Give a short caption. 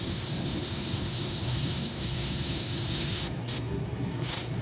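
Airbrush spraying paint in a steady, continuous hiss.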